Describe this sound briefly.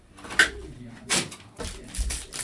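Hands handling a cardboard hanger box of football trading cards and the plastic-wrapped stack inside: irregular rustling and crinkling with scattered light taps and clicks.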